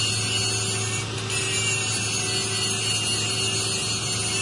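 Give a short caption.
TIG (argon) welding arc burning steadily on a steel pipe joint: a continuous electric hum with a faint high whine over it.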